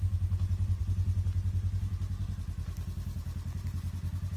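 Polaris General side-by-side's engine idling with a steady, even low pulse.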